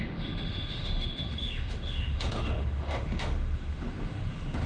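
Birds chirping, then two sharp metallic knocks about halfway through as a sheet-metal gate is unlatched and pushed open.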